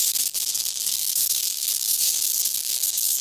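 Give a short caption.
Small DC motor with an abrasive cut-off disc grinding through a thin metal strip: a steady high hiss.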